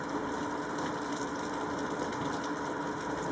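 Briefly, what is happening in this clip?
Steady mechanical hum under a constant hiss, holding several fixed tones without change.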